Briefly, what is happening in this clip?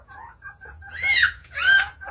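Chickens clucking softly in short, scattered calls.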